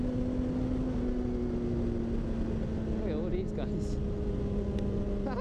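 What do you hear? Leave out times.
Supersport motorcycle engine under way.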